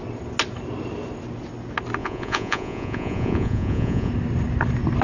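Sharp, irregular plastic clicks and taps as the line spool and cap of a RYOBI cordless string trimmer head are handled and pressed into place.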